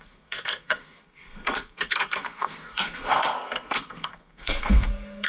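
Open-end wrenches clicking and clinking on the steel pivot bolt of a brake pedal assembly held in a vise as the bolt is worked in short strokes and the wrench is repositioned. A heavier thump comes about four and a half seconds in, followed by a faint steady hum.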